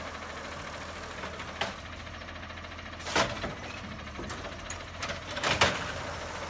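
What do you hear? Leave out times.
Peterbilt 320 automated side-loader garbage truck running, its arm lifting and dumping trash carts into the hopper with a series of loud bangs and clatters.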